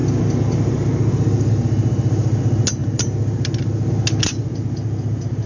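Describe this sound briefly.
A steady low engine hum from a running engine.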